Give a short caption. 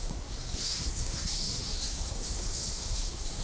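ASMR hand sounds close to the microphone: skin rubbing and fingernails scratching, in soft, irregular hissing swishes.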